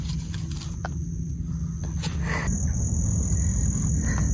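Night insect chorus: a steady high-pitched trill that shifts slightly higher about two-thirds of the way through, with a few faint knocks.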